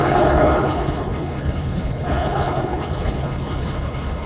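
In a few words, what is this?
train horn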